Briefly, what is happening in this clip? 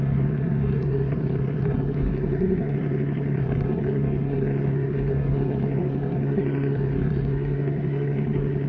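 Forklift engine running steadily close by.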